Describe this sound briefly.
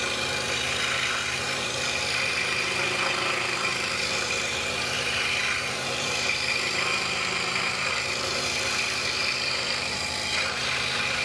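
DeWalt scroll saw running steadily as its blade cuts through a wood blank fed by hand: a constant motor hum under a rasp from the blade that swells and eases as the cut follows the curves.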